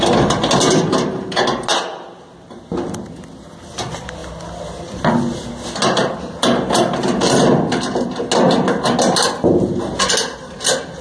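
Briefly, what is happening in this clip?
Hands handling plastic wire connectors and metal burner parts inside a gas dryer: irregular clicks, knocks and rustling.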